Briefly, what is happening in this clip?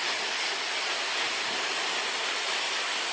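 Waterfall with a single drop of about 64 m falling into its plunge pool, and its rocky stream running below: a steady, dense rush of water.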